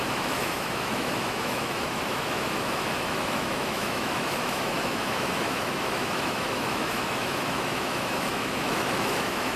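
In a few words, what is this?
reversing alarm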